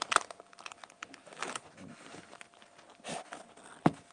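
Thin clear plastic tub crinkling and crackling as it is handled, with irregular clicks and one sharp, loud click about four seconds in.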